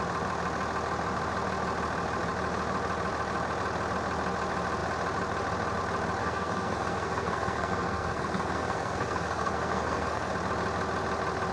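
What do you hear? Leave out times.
Level crossing warning bell ringing continuously while the crossing is closed.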